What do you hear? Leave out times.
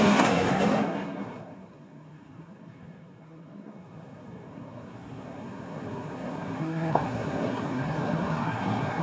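Demolition excavator at work.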